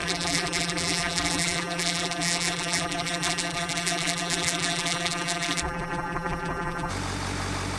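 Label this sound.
diesel engine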